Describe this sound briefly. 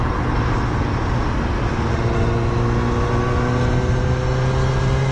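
Kawasaki Ninja ZX-6R's inline-four engine under way, its note climbing slowly in three long stretches with breaks between them, over steady wind rush.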